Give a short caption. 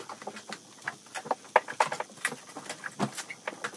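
Bedding being handled: a blanket, pillow and duvet rustling and being shaken and set down, with many soft irregular taps and knocks.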